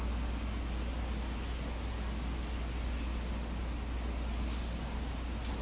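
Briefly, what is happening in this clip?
Cabin noise of an MTR East Rail Line MLR electric multiple unit (refurbished Metro-Cammell stock) running between stations: a loud, steady low rumble of wheels on rail and running gear.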